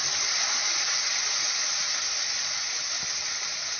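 Onion and garlic paste frying in hot oil in a wok: a steady sizzling hiss that eases slightly toward the end.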